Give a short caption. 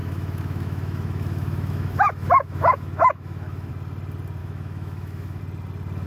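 German Shepherd barking over and over.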